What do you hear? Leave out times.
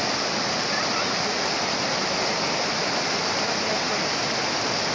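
Mountain stream rushing over rocks in shallow rapids: a steady, loud rush of white water.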